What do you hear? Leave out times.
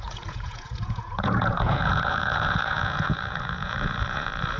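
Seawater splashing and sloshing around a boat's hull and ladder as a snorkeler climbs out of the water.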